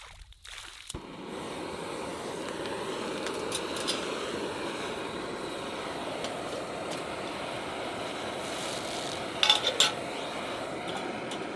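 Small canister camp stove burning with a steady hiss. About nine and a half seconds in, a few sharp metal clinks as a black cook pot is set down on the burner.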